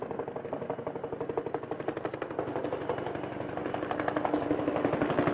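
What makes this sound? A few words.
helicopter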